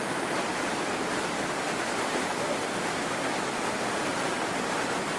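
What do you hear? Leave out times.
Whitewater rapids rushing over and around boulders in a steep mountain river, a steady, unbroken rush of water.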